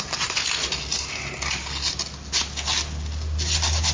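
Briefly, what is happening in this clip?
Hand rubbing a small piece of abrasive.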